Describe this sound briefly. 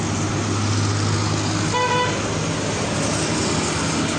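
Road traffic.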